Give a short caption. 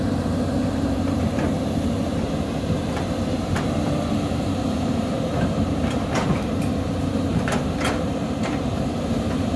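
Caterpillar 320D L long-arm excavator's diesel engine running steadily while the machine digs and swings its bucket. Occasional sharp knocks and clanks sound over it.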